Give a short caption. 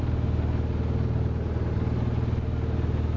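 An engine idling steadily, a deep even hum, with a few faint clicks over it.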